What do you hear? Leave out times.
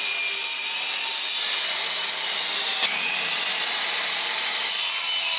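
Table saw running and ripping boards, a steady high whine with a rasp of blade through wood, its pitch sagging and recovering as the blade takes the cut.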